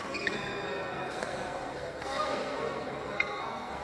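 Badminton play in a large, echoing hall: court shoes squeaking on the floor near the start, voices, and one sharp click about three and a half seconds in, as the rally ends.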